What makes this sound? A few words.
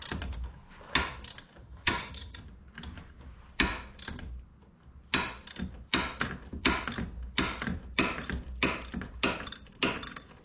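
ratchet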